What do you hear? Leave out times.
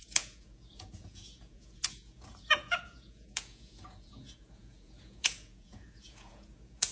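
Fresh green beans being snapped by a capuchin monkey's hands.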